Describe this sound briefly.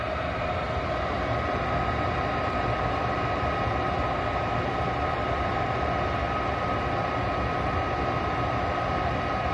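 Lennox 90% gas furnace's draft inducer fan running steadily with a high whine during the ignition sequence.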